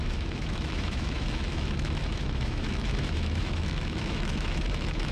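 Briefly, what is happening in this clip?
Heavy rain hitting a moving car's windshield and roof, heard from inside the cabin over a steady low rumble of road and wind noise. The noise is loud and even, with no separate knocks or tones.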